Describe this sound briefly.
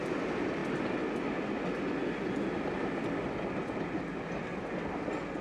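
Locomotives passing close by on the rails in spliced shots. A Class 47 diesel-electric runs past with steady engine and wheel noise.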